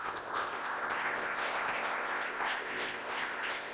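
Audience applauding, building up over the first half second and then holding steady.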